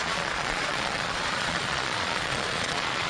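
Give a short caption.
O scale model train rolling along three-rail track, heard from on board.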